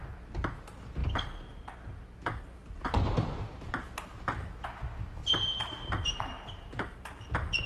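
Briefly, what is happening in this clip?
Table tennis rally: the celluloid-sized plastic ball clicking back and forth off the paddles and the table through a long point.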